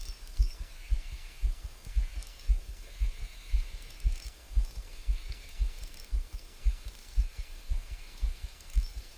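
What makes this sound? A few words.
fishing reel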